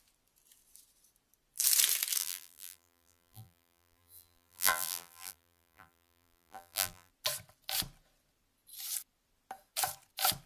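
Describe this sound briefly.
A string of separate sharp clicks and clinks, tearing and slicing sounds.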